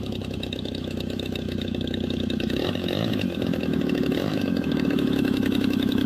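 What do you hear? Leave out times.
Gasoline engine (GP-76) of a large RC model airplane.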